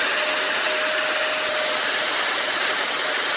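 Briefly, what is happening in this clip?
Festool plunge router running as its cutter routes a hole through veneered walnut along a template.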